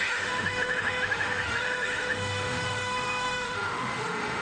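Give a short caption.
Car horns held down in a long, steady blare over traffic and engine noise.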